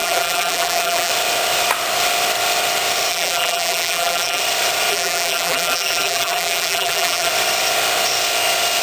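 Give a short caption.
JET bench grinder driving a Multitool belt attachment with a polishing belt, starting up and running with a steady whine while a railroad spike head is buffed with compound.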